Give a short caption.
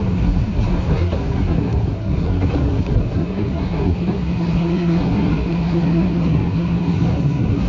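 Running noise inside a JR 103 series 1500-subseries electric train's motor car at steady speed: a constant traction-motor hum over the rumble of wheels on rail.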